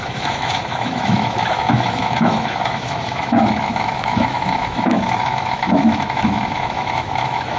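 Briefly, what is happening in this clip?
A bucket being handled and emptied into a metal basin: irregular knocks and clunks with water sloshing.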